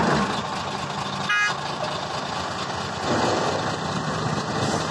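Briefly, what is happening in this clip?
Diesel engines of a Hitachi ZX350-5G excavator and a large dump truck running steadily while the excavator works.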